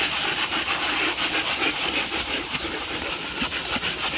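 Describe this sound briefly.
Border collie panting quickly in a fast, even rhythm of soft breaths, the sound of a working dog breathing hard while herding.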